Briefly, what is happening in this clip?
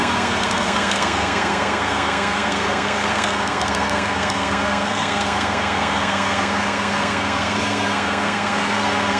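SAME Titan 190 tractor's six-cylinder diesel engine running steadily under heavy load as it pulls a two-furrow ER.MO plough through the soil.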